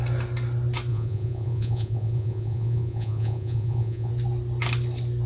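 Small, irregular clicks and ticks from a Zebco One Classic spincast reel's metal parts as its handle is fitted and the mechanism is worked, with one sharper click about four and a half seconds in. A steady low hum runs underneath.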